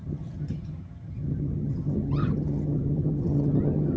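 Wind buffeting the microphone in open ground, a low rumble that grows stronger about one and a half seconds in. A brief high-pitched call sounds over it just past halfway.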